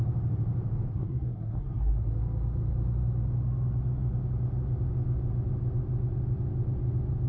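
Semi truck's diesel engine and road noise heard from inside the cab while driving slowly: a steady low drone with no change in pace.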